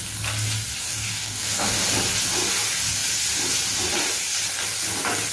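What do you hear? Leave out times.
Chopped onion, curry leaves and green chillies sizzling in hot oil with mustard seeds and urad dal, the first frying of the tempering. A steel ladle stirs them in a steel pan, scraping against it a few times.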